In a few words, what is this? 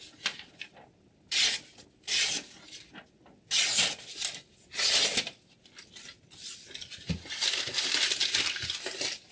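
knife sharpening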